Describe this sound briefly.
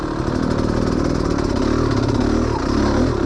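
Small off-road engine running hard, revving up and down over and over as the machine picks its way over roots and ruts, with clattering from the bike over the rough ground.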